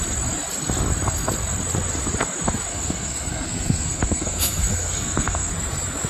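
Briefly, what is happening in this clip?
Insects chirring steadily in a high, even drone, with scattered light clicks and taps.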